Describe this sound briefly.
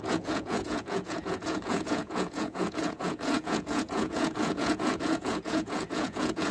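A pocket chainsaw, a toothed chain pulled back and forth by paracord handles, rasping through a dead log in a fast, even rhythm of strokes.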